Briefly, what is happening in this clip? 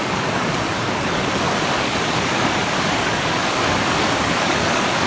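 Fast mountain stream rushing over rocks, a steady wash of water that grows louder and fuller as the recorder comes up to the bank.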